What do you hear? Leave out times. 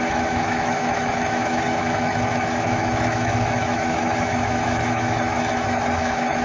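CNC mini lathe running steadily.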